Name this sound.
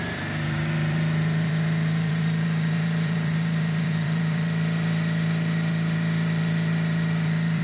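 car engine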